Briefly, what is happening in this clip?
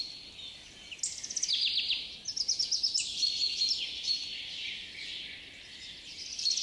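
Woodland birds singing.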